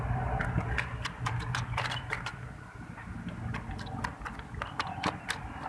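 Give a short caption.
Fishing reel clicking in irregular clusters while a hooked tilapia is being played, over a faint steady low rumble.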